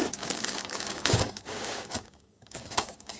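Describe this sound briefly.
Clear plastic bag crinkling and cardboard box flaps rubbing as an amplifier board is packed back into its box.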